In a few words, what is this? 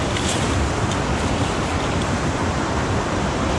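waterfall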